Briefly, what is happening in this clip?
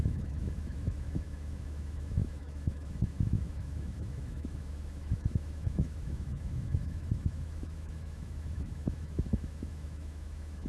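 Chevrolet C60 truck's gasoline V8 idling: a low, steady hum, with irregular dull thumps and a faint steady high tone over it.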